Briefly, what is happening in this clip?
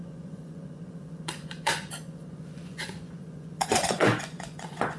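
Sharp clinks and knocks of a titanium camping mug and a metal pot gripper as the mug is lifted out of its stove setup and set down.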